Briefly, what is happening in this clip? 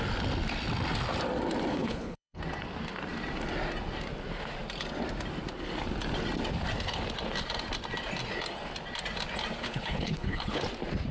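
Mountain bike riding fast down a dirt singletrack.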